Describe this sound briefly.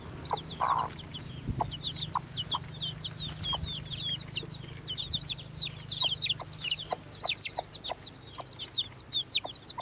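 Newly hatched chicks peeping nonstop in a rapid stream of short, high cheeps.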